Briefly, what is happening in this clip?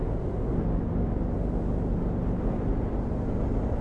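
Harley-Davidson Fat Bob's Milwaukee-Eight 107 V-twin running steadily at highway cruising speed, with wind noise on the microphone.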